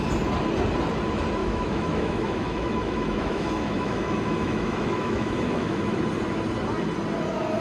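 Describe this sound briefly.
New York City subway train moving through the station, a loud steady rumble of steel wheels on rail that eases slightly.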